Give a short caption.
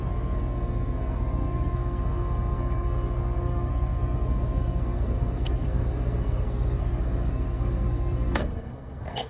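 Heat pump outdoor unit running in heat mode.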